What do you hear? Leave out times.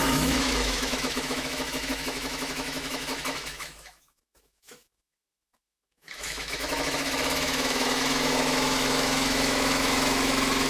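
Parsun 2.6 four-stroke outboard motor test-run with its lower unit in a bucket.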